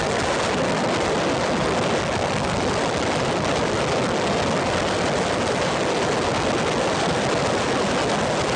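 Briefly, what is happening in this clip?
Onboard sound of a Peugeot racing prototype at speed on track: the engine running hard under heavy wind rushing over the microphone, a loud, steady, dense noise with no breaks.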